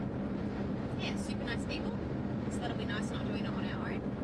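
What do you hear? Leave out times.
Steady engine and road drone inside the cabin of a Toyota Land Cruiser 79 Series on the move, with a constant low hum.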